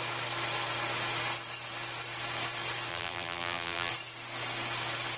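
Metal lathe running with a steady motor hum, turning a cast iron live steam locomotive wheel as the cutting tool is brought in to true the face of the flange. A thin, high, steady whine joins about one and a half seconds in.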